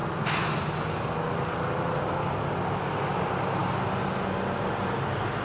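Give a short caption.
Steady outdoor engine and traffic hum.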